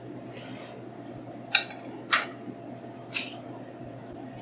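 A ceramic kitchen knife cutting through an onion and being laid down on a wooden cutting board: three short, crisp sounds about a second apart, over a faint steady hum.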